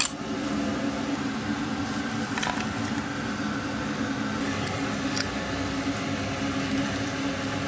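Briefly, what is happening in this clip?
An egg frying in oil in a small pan, sizzling steadily.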